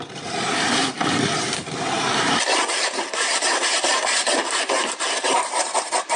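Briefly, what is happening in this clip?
A stiff-bristled brush scrubbing a rusty steel knife blade in water to strip surface rust and dirt.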